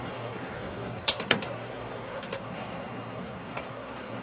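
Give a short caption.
Metal spoons and forks clinking now and then against a ceramic bowl and plate during a meal.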